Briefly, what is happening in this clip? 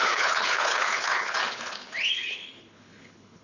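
Theatre audience applauding.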